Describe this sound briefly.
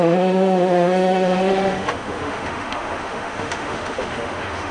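Peugeot 206 World Rally Car engines at full throttle on gravel stages, the note stepping in pitch through gear changes.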